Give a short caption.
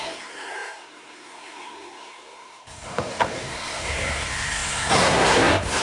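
Hand sanding of a foam surfboard blank: a sanding block scraping back and forth across the foam.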